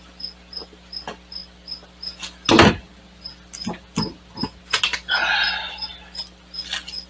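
Front wheel of a 2005 Ford Escape being worked off its hub by hand: one heavy thump about three seconds in, a few clicks, then a short scraping rasp as the wheel slides off the studs. Crickets chirp steadily about three times a second behind it.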